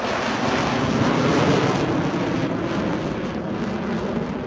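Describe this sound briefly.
Jet engine noise from two F/A-18 fighter jets flying over in formation.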